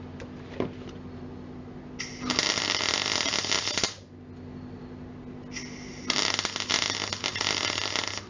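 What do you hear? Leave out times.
MIG welder laying plug welds through a patch panel on a car's steel sill: four bursts of crackling.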